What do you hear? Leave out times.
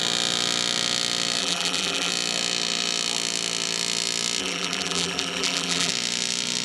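Small ultralight aircraft engine running steadily with its propeller, the pitch sagging slightly and coming back up a couple of times.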